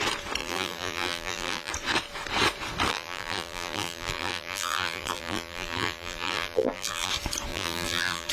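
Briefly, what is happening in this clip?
Ice being crunched and chewed, mouthful after mouthful of crushed ice coated in matcha powder, a dense run of crackling bites that goes on without a break.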